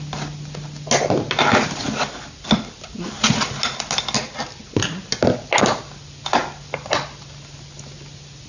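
Irregular light clicks and knocks of glass and metal as a glass strip is slid against a stained-glass angle copier and the jig is handled on the cutting board, over a faint steady low hum.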